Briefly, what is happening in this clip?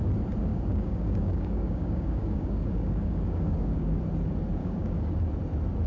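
Loud, deep road and engine noise heard from inside a moving car.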